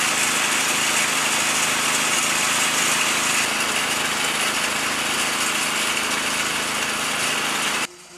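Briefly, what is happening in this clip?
Heavy construction machinery running: the diesel engine of a hydraulic excavator at work.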